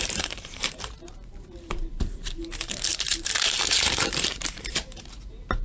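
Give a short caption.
Foil wrapper of a Panini Playoff football card pack being torn open and crinkled by hand, in two spells of crinkling.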